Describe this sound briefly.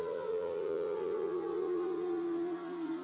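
Federal Signal Thunderbolt 1003 siren running during a test.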